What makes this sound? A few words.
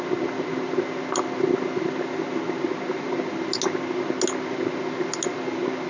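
computer mouse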